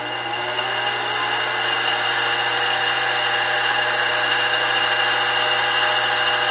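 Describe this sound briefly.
A few clicks.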